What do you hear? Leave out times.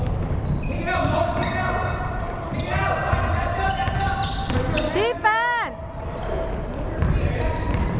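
Basketball bouncing on a hardwood gym floor in runs of sharp knocks, echoing in the hall.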